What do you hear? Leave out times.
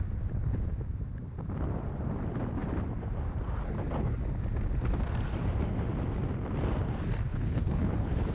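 Loud wind buffeting the camera microphone in paraglider flight: a dense, low rumble of rushing air that surges and eases.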